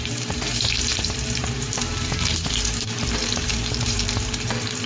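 Eggplant slices frying in hot oil in a pan: a steady sizzle with many small crackles.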